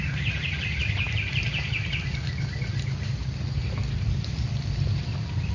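A wild animal's rapid high trill of quickly repeated notes lasting about two seconds, in the first half, over a steady low rumble.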